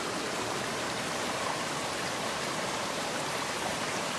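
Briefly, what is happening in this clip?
Shallow mountain stream running over a flat rock bed and splashing down small cascades: a steady, even rush of water.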